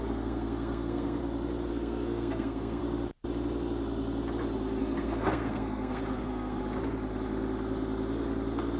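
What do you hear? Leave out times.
Kubota K008-3 mini excavator's small three-cylinder diesel running steadily while the bucket digs a trench.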